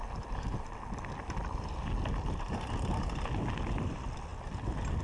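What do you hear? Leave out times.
Mountain bike (a 29er) rolling over a gravel dirt road: a steady rumble of tyres and rattle from the bike, with wind buffeting the microphone in uneven gusts and scattered clicks.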